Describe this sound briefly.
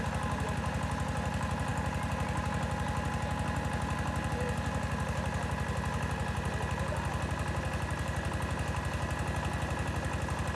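Mobile rice huller running steadily under its engine, a fast even knocking beat with a steady whine from the milling machinery above it.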